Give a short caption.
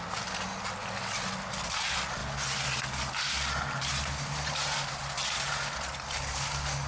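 Footsteps of a walker on a leaf-strewn forest path, uneven steps.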